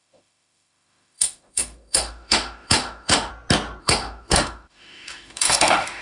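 Nine sharp metallic hammer blows, evenly spaced at about two and a half a second, on a steel socket used as a punch against a transformer held in a vise, each with a short ring, starting about a second in. Near the end a short scraping clatter as the transformer core breaks apart.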